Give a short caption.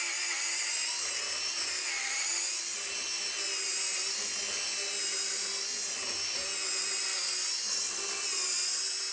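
Bosch EasyCut 12 cordless NanoBlade mini chainsaw cutting through a thick block of hardwood, which the user takes for oak. The motor and chain give a steady whine with a slightly wavering pitch, working hard under the load.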